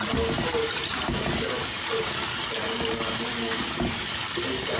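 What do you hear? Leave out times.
Tap water running steadily into a metal pot while rice is rinsed in it by hand, with a few sharp knocks against the pot.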